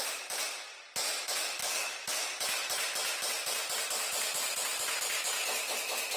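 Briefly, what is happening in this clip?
KJ Works Hi-Capa gas-blowback airsoft pistol firing a long string of shots from an extended magazine.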